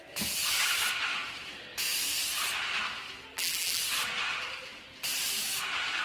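Graco Jet Roller hissing in four short bursts, about one every second and a half, each starting sharply and fading, as pressurised paint is fed through the roller onto a block wall.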